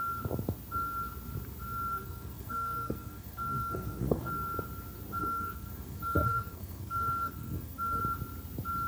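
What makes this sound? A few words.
reversing alarm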